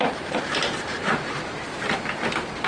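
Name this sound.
laptop parts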